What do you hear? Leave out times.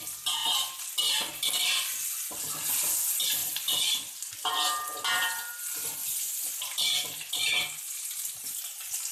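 Aromatics sizzling in hot oil in a steel wok, with a metal spatula scraping and clattering against the wok in repeated stirring strokes.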